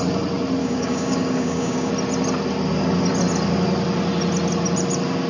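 Pickup truck's engine running steadily as it backs a dump trailer up a driveway, with faint high chirps now and then.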